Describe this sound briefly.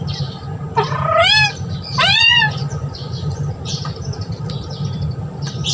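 Kitten meowing over and over, calling for its companion.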